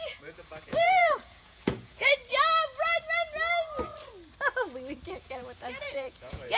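Young children's high-pitched voices shouting and squealing excitedly over one another during play, with a couple of sharp knocks.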